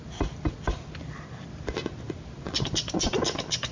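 An inflated rubber balloon being handled: a few soft taps, then scratchy squeaking and rubbing of hands on the balloon's skin from about two-thirds of the way in.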